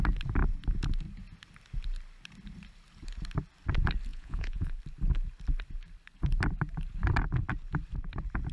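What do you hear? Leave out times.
Sea kayak at the water's edge: small waves washing over stones, with scattered knocks and splashes from the hull and paddle, over a rumble of wind on the microphone.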